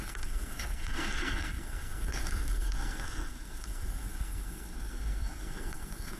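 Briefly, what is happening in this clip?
Jones Directional snowboard sliding over snow, with a steady rumble of wind on the microphone.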